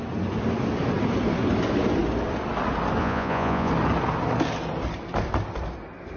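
Two die-cast toy monster trucks rolling fast down a plastic Hot Wheels-style track, their big plastic wheels making a loud, steady rumble. It ends with a few sharp knocks about five and a half seconds in as they reach the finish.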